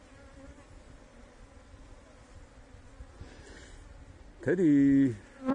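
A swarm of Asian honeybees (Apis cerana) clustered on a tree branch, buzzing as a low, steady hum.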